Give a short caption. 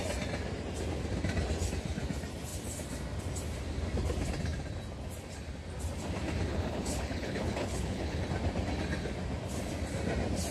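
Freight train of tank cars and hopper cars rolling past: a steady rumble of steel wheels on rail, with irregular sharp clicks and clatter from the wheels and cars.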